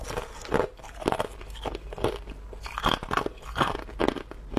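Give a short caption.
Hard clear ice being bitten and chewed, a continuous run of sharp, irregular crunches and cracks heard close up.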